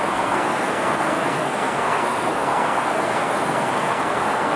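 Several indoor rowing machines with air-resistance flywheels spinning together, a steady whooshing whir from the fans as the rowers pull.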